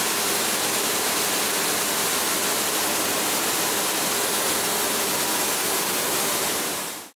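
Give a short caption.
Cold spray gun running: a loud, steady hiss of heated compressed air at 140 psi carrying silicon carbide powder out of the nozzle at supersonic speed.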